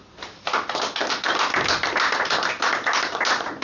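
A small group of people applauding: dense hand-clapping that starts about half a second in and fades near the end.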